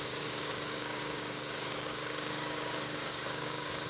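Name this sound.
bandsaw mill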